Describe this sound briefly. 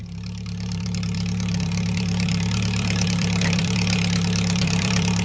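Ford Mustang demolition derby car's engine running under way, heard from inside the stripped cab: a steady drone for most of the time.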